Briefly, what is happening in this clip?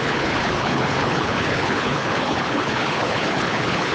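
Light rain falling steadily on roofs, an even hiss of drops with no let-up.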